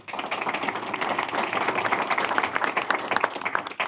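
Audience applauding: many people clapping together in a dense, even patter that starts suddenly and holds steady.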